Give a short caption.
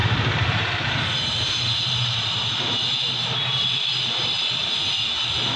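Steady mechanical hiss over a low hum.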